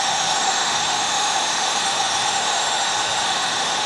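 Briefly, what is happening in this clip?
Heat gun blowing steadily onto an aluminium chainsaw crankcase half, its fan and airflow a constant rushing hiss.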